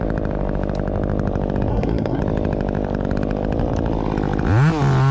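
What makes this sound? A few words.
chainsaw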